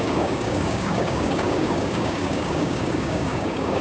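Deutz OMZ 117 narrow-gauge diesel locomotive running steadily as it hauls a train of steel skip wagons along the track.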